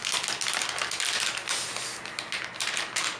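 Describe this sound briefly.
Metallic gift-wrap paper crinkling and crackling under the hands as it is folded and pressed flat: a dense, irregular run of small crackles.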